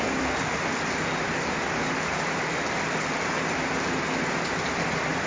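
Heavy tropical-storm rain falling steadily on dense trees, an even hiss that does not let up.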